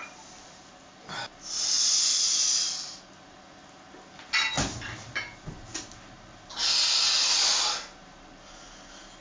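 Two long, forceful hissing exhalations a few seconds apart from a lifter straining through reps of a heavy incline dumbbell press, 45 kg dumbbells. Between them comes a quick cluster of sharp clinks and knocks from the plate-loaded dumbbells.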